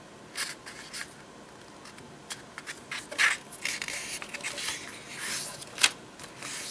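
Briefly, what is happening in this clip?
Sheet of origami paper being folded in half and its crease pressed flat with the fingertips: soft paper rustles and fingers rubbing along the fold, with a few sharper crackles.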